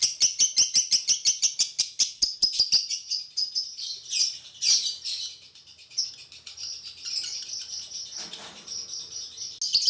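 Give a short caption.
Male lovebird in breeding condition singing: long runs of rapid high-pitched chattering chirps.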